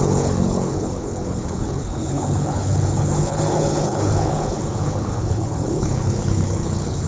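Street traffic: small motorcycles and scooters ride past one after another, their engines rising and falling in pitch as each goes by.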